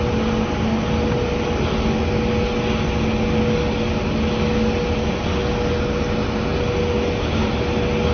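Steady mechanical hum and hiss of hospital room equipment and ventilation, with a few faint steady tones running through it.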